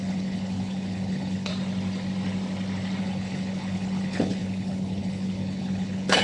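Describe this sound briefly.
Metal tongs and spatula clattering against a wok and plates several times while chicken fries.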